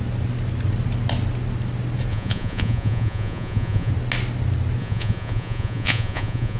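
Three sharp little clicks, a couple of seconds apart, from small parts being worked with a toothpick on a disassembled Sony Xperia Z3's frame, over a steady low hum.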